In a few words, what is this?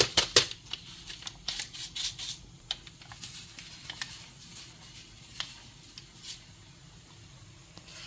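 plastic packet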